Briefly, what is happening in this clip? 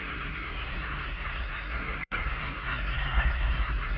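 Inside a moving car: steady engine and tyre road noise with a low rumble, on a rain-wet road.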